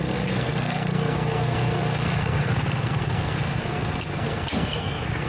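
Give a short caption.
A steady, loud low engine-like hum.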